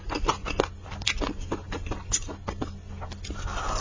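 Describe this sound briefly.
Close-miked chewing and crunching of crispy battered Korean fried chicken, a steady run of fine crackles with several louder crunchy bites.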